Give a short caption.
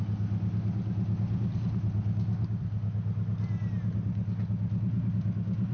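Lifted Toyota 4Runner's V6 engine running steadily at low revs as the truck crawls along in low gear.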